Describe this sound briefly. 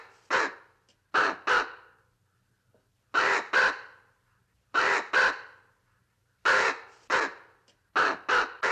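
A crow cawing.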